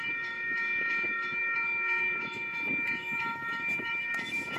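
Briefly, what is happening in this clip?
Railroad grade-crossing bell ringing steadily with the gates down.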